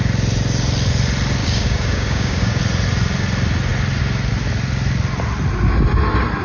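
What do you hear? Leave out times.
Garbage truck engine running steadily.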